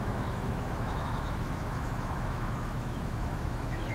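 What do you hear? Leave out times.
Outdoor background: a steady low rumble, with faint, short high-pitched chirps now and then.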